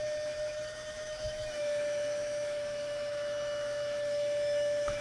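Honk H0431 cordless mini vacuum cleaner's small motor running with a steady high whine and rushing air. Its pitch dips slightly a little under two seconds in.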